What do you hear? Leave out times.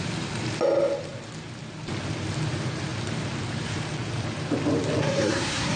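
Macaroni and vegetables frying in a hot pan: a steady sizzle.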